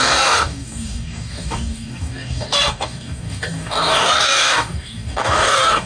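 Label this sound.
hen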